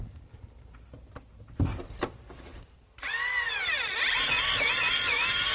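Cordless drill with a long bit drilling a pilot hole down through the floor. A few light knocks come first, then about three seconds in the motor whine starts and rises and falls in pitch as the bit bites.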